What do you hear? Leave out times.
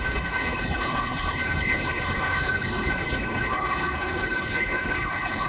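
Two-tone sirens of several emergency vehicles overlapping, each switching between a high and a low note.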